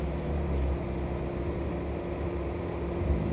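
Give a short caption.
Off-road vehicle engine running, its pitch rising and falling several times with the throttle over a deep rumble, with a steady whine throughout.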